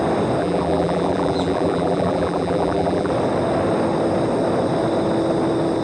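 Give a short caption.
Steady rushing noise of a small electric radio-controlled airplane in flight: propeller and airflow noise.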